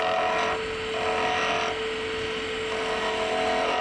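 Skew chisel cutting a V groove into a spindle spinning on a wood lathe: three short scraping cuts, over the steady hum of the lathe.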